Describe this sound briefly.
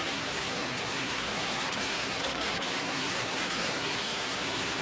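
Loud, steady wind rushing over the microphone as it is carried along a road.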